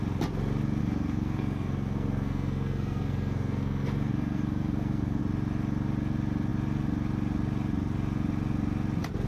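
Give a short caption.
Homemade log splitter's small engine running steadily to drive the hydraulics.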